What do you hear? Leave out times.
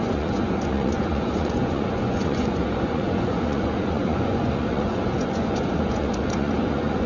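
Foil trading-card booster pack crinkling as it is handled and torn open at the top, in scattered sharp crackles, over the steady hum of a car's cabin.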